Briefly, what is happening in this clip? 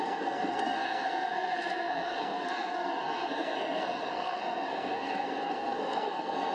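A huge stadium crowd of football ultras chanting together as one dense, steady mass of voices.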